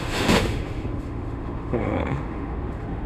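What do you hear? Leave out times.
Low, steady hum of a tractor engine running in the background.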